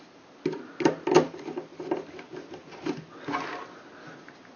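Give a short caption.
Irregular light plastic clicks and taps from handling a small contactor during a meter test: its armature plunger being pressed in by hand and multimeter probe tips knocking against its terminals.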